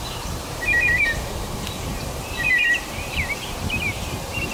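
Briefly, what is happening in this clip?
Songbirds singing and calling.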